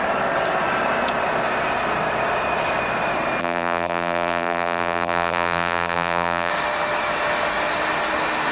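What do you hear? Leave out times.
Interior sound of a Scania K230UB bus under way at a steady pace: the rear-mounted five-cylinder diesel engine droning with road and tyre noise, and a few light rattles from the body and fittings.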